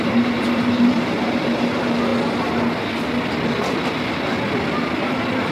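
Railway platform ambience under a canopy: a steady wash of station noise with a low steady hum, likely from the waiting regional train, that fades out about three and a half seconds in, and the murmur of travellers.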